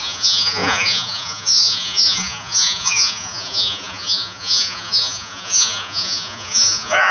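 Rooster crowing once, a call of about a second and a half, near the end. Repeated short high-pitched chirps run underneath.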